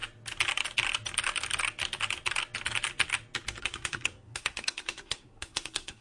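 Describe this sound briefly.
Keys of a Dierya 60% mechanical keyboard with Outemu Brown tactile, non-clicky switches being pressed.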